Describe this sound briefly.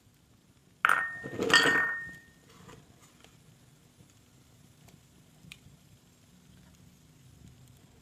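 Scattered clinks and knocks of spoons against a metal cooking pot, with small splashes and drips as seasonings and oil go into the rice water.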